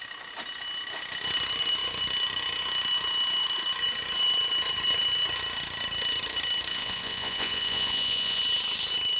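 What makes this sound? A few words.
alarm clock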